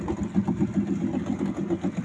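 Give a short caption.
A small fishing boat's engine running steadily with a fast, even chug.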